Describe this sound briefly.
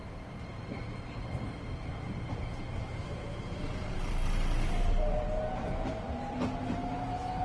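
JR East 205 series 5000-subseries electric train heard aboard the motor car as it accelerates.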